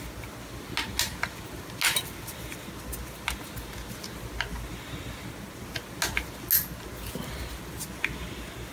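Scattered sharp clicks and taps of a T20 Torx screwdriver working the screws out of a Rohloff hub's axle plate. About a dozen irregular clicks, the loudest about two seconds in and again near seven seconds.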